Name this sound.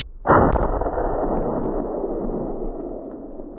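rifle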